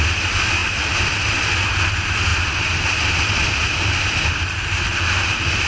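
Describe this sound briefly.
Motorcycle at freeway speed: a steady, loud rush of wind over the microphone, with a low, even drone of engine and road noise beneath it.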